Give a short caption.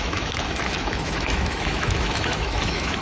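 Bicycle tyres rolling over a gravel path: a fine, steady crackle scattered with small clicks and pops.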